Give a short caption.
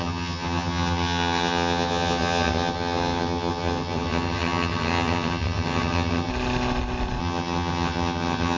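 Formula Junior single-seater's engine heard onboard: it dips.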